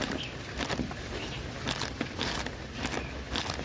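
Footsteps on wet paving stones, about two a second, over the steady noise of falling rain.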